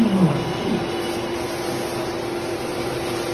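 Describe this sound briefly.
Steady mechanical whir of the CNC router's machinery running without cutting.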